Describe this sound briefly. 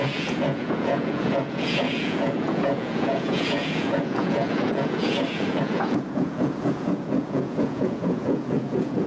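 GWR pannier tank steam locomotive No. 1369 working a goods train: rhythmic exhaust beats and steam hiss, with wagon wheels rolling over the rails.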